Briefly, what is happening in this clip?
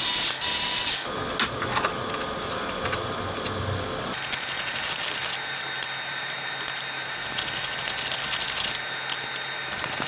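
Cordless electric screwdriver running as it backs out screws from a metal amplifier chassis plate.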